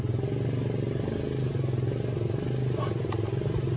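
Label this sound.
engine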